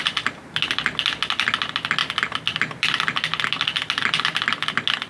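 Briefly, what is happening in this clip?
Fast, continuous typing on a Daal custom mechanical keyboard with lubed, filmed Gateron Cream Soda switches, o-ring mounted, with GMK keycaps. A dense run of keystrokes is broken by a few brief pauses.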